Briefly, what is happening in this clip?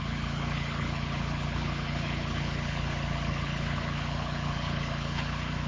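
Toro compact tracked utility loader's engine running steadily under load as its hydraulic auger grinds into hard ground.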